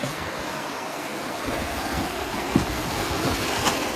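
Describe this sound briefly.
River water rushing and splashing around a kayak, steady throughout, with a few sharper splashes or knocks here and there.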